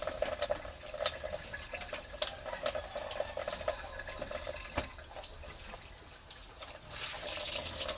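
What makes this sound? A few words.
cloth wiping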